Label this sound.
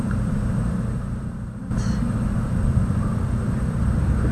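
background hum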